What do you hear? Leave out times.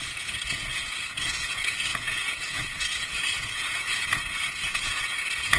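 Cross-country skis sliding along a snowy track in a steady scraping hiss, with now and then a sharp crunch as a ski pole plants into the snow.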